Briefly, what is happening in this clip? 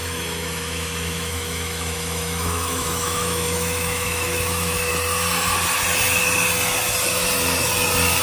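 A small electric motor running steadily with a hiss over it, typical of a power tool used in detailing, such as a vacuum or drill brush.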